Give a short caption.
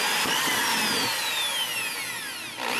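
Handheld electric drill boring holes through a clear acrylic sheet and the plastic wall beneath it. It runs in several bursts, the motor whine rising as it spins up and sliding down as it slows between holes.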